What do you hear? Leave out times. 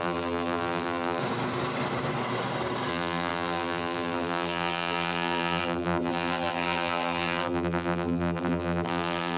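Wood lathe running while a hand-held turning gouge cuts a spinning wooden post: a steady rasping hiss of shavings coming off over the lathe's hum. The cutting breaks off briefly several times as the tool is lifted, leaving the lathe running alone.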